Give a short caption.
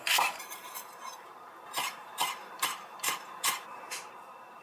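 Kitchen knife slicing myoga (Japanese ginger) on a wooden cutting board: a run of sharp knocks as the blade meets the board.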